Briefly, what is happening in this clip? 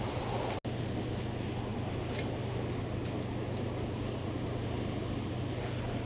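Steady rushing of river water, with a constant low hum underneath.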